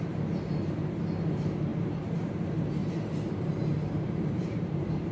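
A steady low background rumble, even and unchanging throughout.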